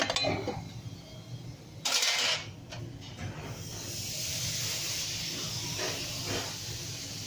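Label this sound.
grill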